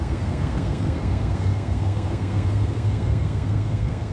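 A passenger van's engine idling, a low, even rumble that holds steady throughout.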